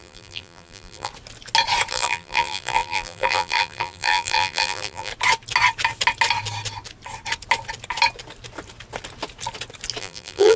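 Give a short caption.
Wooden spoon and chopsticks scraping and tapping the last of the fried rice off the bottom of a black paella pan, a quick run of scrapes and clicks with a slight ring from the pan.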